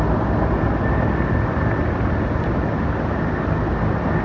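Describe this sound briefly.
Helicopter rotor beating steadily.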